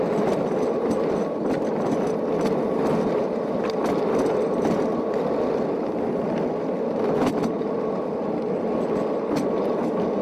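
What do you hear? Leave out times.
Car driving over a rough gravel and dirt track, heard from inside the cabin: a steady rumble of tyres and road noise with scattered clicks and cracks of stones under the tyres.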